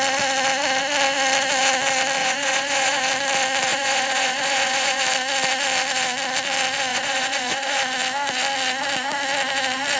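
Aluminium MIG welding arc running continuously along a trailer I-beam: a steady buzzing hiss with a constant hum underneath. The welder says the bead was run quite hot, for full penetration.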